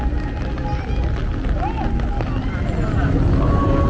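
Crowd voices and chatter over a steady low rumble, growing a little louder near the end.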